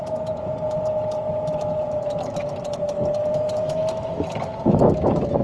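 Golf cart driving across grass: its motor gives a steady whine, with small rattling clicks. About five seconds in there is a brief rush of noise, and the whine fades soon after.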